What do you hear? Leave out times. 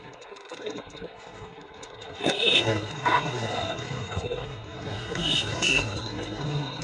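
A screwdriver tightening the MOSFET mounting screws onto an e-bike controller's heat sink: small metal clicks and scrapes, with a few short high-pitched squeaks.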